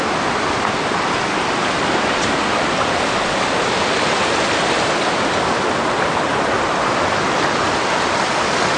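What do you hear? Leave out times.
Shallow stream rushing over stones: a steady hiss of running water that grows gradually louder.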